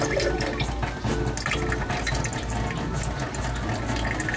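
Water trickling and splashing at a sink, with many small irregular ticks and drips over a steady low hum.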